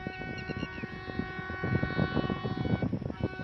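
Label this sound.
train horn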